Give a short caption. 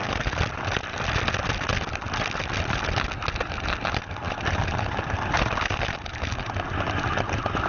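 RC car driving over asphalt, heard from a camera mounted on the car itself: a steady rough rumble and rattle of tyres, motor and chassis.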